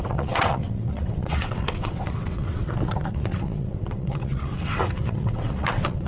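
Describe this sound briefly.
A hardcover picture book being opened and its pages turned: a few short paper and cover sounds.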